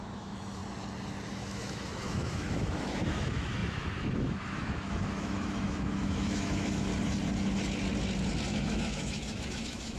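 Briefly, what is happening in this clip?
GP38 diesel locomotives pushing a Jordan spreader through deep snow.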